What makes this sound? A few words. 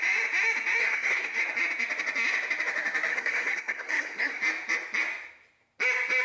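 duck call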